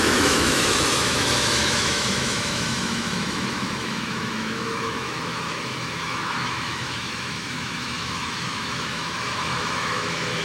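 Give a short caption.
Airliner jet engines running at taxi power: a steady whine and rumble.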